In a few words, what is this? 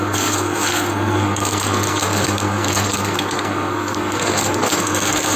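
pasta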